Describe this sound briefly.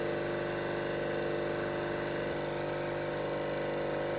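Bench grinder running at a steady hum with a buffing wheel spinning, used to buff a wooden knife handle to a wax shine.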